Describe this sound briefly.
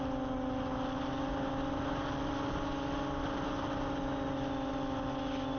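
Model plane's motor heard from a camera mounted on the plane.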